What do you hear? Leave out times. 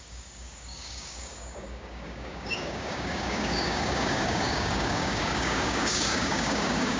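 Double-stack container freight train rolling past.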